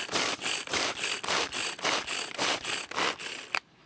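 Rhythmic scraping or rubbing strokes, about four a second, stopping abruptly near the end.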